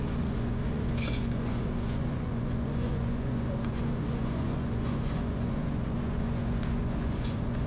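Steady mechanical hum of restaurant room noise, with a few light clinks of a metal ladle in a steel hotpot.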